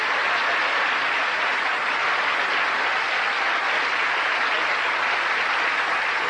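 Large audience applauding steadily, a dense even clapping, as a speaker is welcomed to the podium.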